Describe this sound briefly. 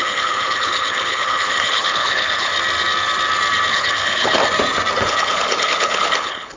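Liectroux B6009 robot vacuum cleaner running with a steady motor whine as it drives itself back to its charging dock.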